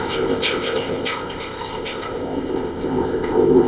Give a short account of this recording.
contact microphones attached to metal fence. day is very windy